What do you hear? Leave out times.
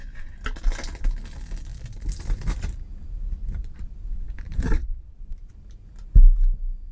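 Hands handling a hard plastic clamshell package of soap cubes: stretches of crackling plastic, broken by a few sharp clicks and knocks. Early on there may also be sugar water sloshing in a glass bowl.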